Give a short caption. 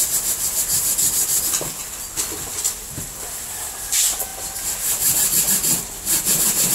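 Small hand saw cutting through a woody branch on a wooden block, in fast, even back-and-forth strokes.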